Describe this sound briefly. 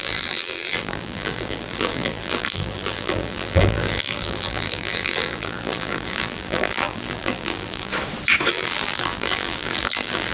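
Close-miked wet eating sounds: chewing, lip smacks and sticky clicks from eating sauce-coated Korean fried chicken by hand, with several louder smacks scattered through.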